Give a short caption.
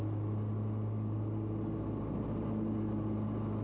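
John Deere Z970R zero-turn mower running steadily with its blades mulching leaves, a constant engine hum that swells and eases slightly as it drives.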